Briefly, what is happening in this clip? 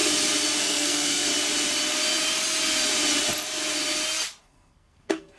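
Cordless drill with a 3/16-inch bit running steadily through the drill collar of a Kreg cabinet hardware jig, boring a handle hole into a drawer front.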